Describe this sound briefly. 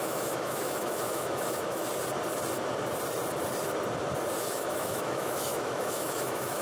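Airbrush spraying paint onto a small toy part: a steady airy hiss, with short bursts of sharper hiss as the trigger is worked.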